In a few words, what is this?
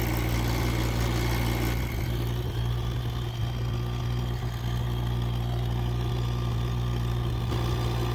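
excavator engine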